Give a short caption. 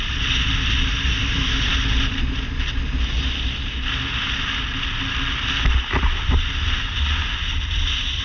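Vehicle driving up a gravel road.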